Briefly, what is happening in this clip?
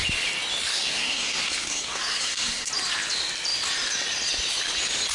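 Footsteps on a dirt woodland path.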